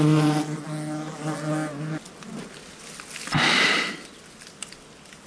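A flying insect buzzing close by, a steady hum that stops about two seconds in. About a second and a half later comes a single thump with a short rustle, the loudest sound here.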